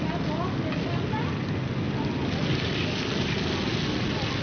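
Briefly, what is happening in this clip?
Num kruok batter sizzling steadily in multi-cup pans over a charcoal fire, a continuous hiss.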